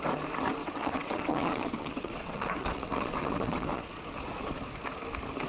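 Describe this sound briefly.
Mountain bike rolling fast down a dirt and loose-stone singletrack: knobby tyres crunching over gravel, with frequent clicks and knocks from the bike jolting over bumps.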